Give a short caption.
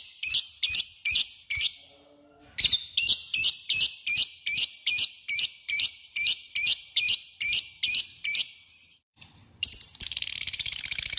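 Lovebird calling.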